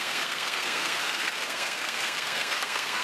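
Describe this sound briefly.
Hail storm downpour: rain and hailstones pelting down in a loud, dense, steady hiss.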